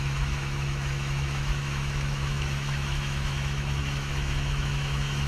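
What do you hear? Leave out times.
Small outboard motor pushing an aluminum boat along at a steady speed, with water rushing past the hull.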